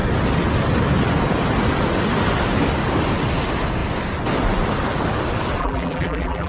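Sea surf washing in over the rocks and foaming around them, a steady rush of water.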